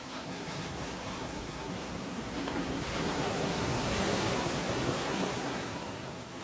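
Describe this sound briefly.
Ocean surf breaking on a beach.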